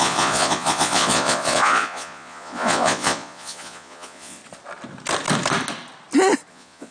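Paintball markers firing in rapid strings: a long burst of about ten sharp pops a second for two seconds, then two shorter bursts about two and a half and five seconds in.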